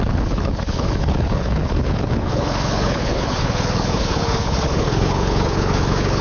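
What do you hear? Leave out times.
Sprint go-kart engine running at speed.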